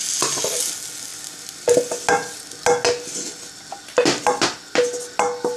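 Wooden spatula scraping and knocking against a non-stick frying pan as fried vegetables are pushed out, about ten sharp knocks, each leaving a short ring from the pan. A faint sizzle fades out in the first second.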